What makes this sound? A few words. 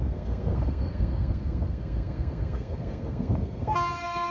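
train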